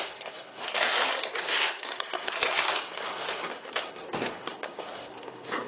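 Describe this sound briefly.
Brown kraft paper wrapping being torn open and crumpled by hand, in irregular rustling bursts.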